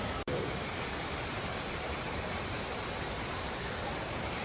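Steady, even rush of falling water from man-made waterfalls spilling down rock formations, cut off for an instant about half a second in.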